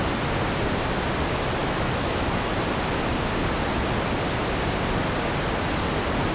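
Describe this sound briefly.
Loud, steady static hiss that never changes in level or pitch, spread evenly from low to high.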